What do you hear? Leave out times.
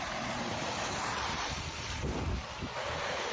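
Small SUV's engine revving hard as its front wheels spin and churn through deep mud and water, splashing. Later the engine note rises and falls as the wheels find grip and the car pulls free, with excited whoops over it.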